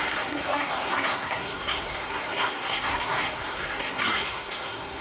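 Herb-and-fish cooking water poured from a pot into a wide metal wok, faintly splashing and trickling, then dripping as the stream thins.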